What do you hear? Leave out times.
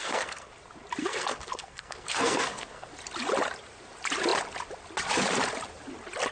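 Small lake waves lapping against rocks.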